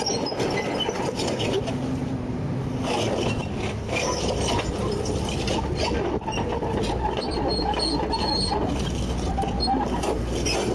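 Crawler excavator's diesel engine running while its steel tracks clank, with short high squeals from the track links now and then.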